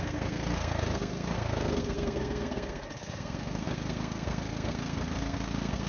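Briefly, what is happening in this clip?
Brand-new electric-start petrol generator engine on its first start.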